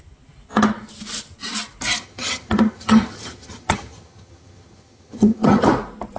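A metal putty knife scraping and pressing loose sawdust along a painted board in about eight short rasping strokes. About five and a half seconds in come a few sharp knocks, the loudest sounds here, as the board is handled and tapped to shake off the loose sawdust.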